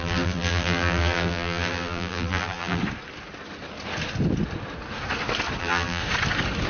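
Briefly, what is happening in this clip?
A Raleigh Tekoa 29er hardtail mountain bike descending a dry dirt trail. Its tyres crunch over loose soil and stones, with a constant clatter of knocks and rattles from the unsuspended bike.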